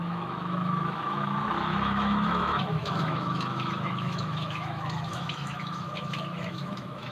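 Pot of salmon-head sinigang boiling hard, the broth bubbling and popping with many small crackling ticks. A steady low hum runs underneath.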